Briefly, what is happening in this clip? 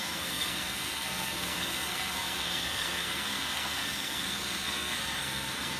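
Roomba robot vacuum and electric pedestal fans running together: a steady whir with a faint high tone.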